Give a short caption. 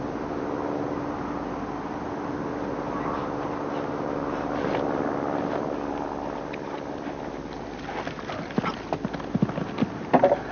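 A show-jumping horse's hoofbeats on turf over a steady low drone.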